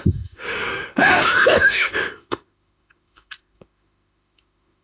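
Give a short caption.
A man sneezing: two short catching breaths.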